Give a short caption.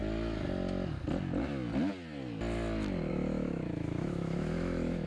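Honda CRF250R four-stroke single-cylinder dirt bike engine revving up and down while ridden slowly.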